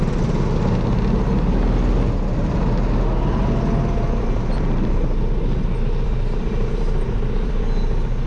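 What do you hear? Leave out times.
Sodi RT8 rental go-kart engine running at speed, heard close up from a camera mounted on the kart, its note rising and falling through the corners over a steady low rumble.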